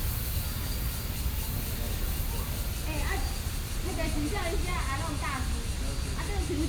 Taoyuan - Grill
Morning, a group of people are barbecue in the park, Sony PCM D50 + Soundman OKM II